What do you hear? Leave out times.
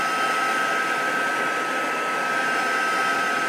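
Handheld hot-air dryer running steadily, drying wet craft paste on paper. It makes an even rushing blow with a thin constant whine.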